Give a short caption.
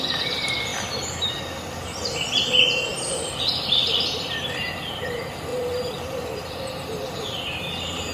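Small garden birds chirping and calling over a low outdoor background.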